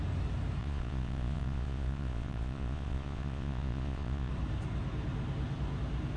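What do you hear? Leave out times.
Semi-truck's diesel engine pulling at low speed, heard from inside the cab: a steady low rumble with cab and road noise.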